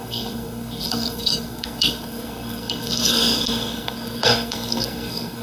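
A few faint, scattered clinks and knocks of a utensil against a bowl and a plastic tub while slime is mixed and borax solution added, with one sharper knock about four and a half seconds in.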